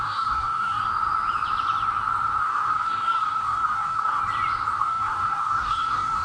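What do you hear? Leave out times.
Chorus of 17-year periodical cicadas massed in woodland: a steady, unbroken drone at one pitch. Songbirds chirp briefly over it now and then.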